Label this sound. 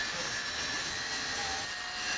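circular saw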